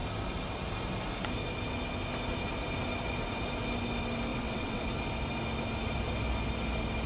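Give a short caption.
Steady flight-deck noise of a Boeing 717 in descent.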